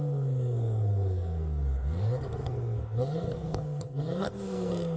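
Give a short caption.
Stationary Mk2 Ford Focus RS, a tuned turbocharged 2.5-litre five-cylinder on a Mongoose Section 59 exhaust, revved again and again. Each rev climbs quickly and falls away, with pops and bangs on the overrun from the flamer exhaust, which is firing flames out of the tailpipe.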